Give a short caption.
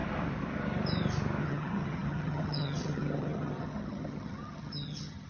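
Helicopter passing overhead: a low rotor and engine rumble that grows louder.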